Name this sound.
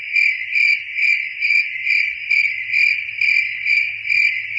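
cricket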